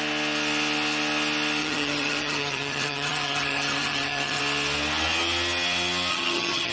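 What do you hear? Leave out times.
Yamaha R15 V4's 155 cc single-cylinder engine running with its newly replaced electric radiator fan spinning, heard close up at the radiator. The fan now switches on as the engine heats up, curing the overheating that showed as 'HI' on the meter.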